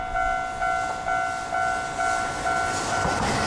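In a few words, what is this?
crossing bell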